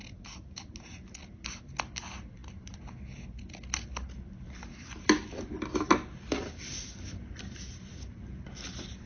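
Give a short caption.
Small scissors snipping through thin patterned origami paper: a run of short, crisp snips.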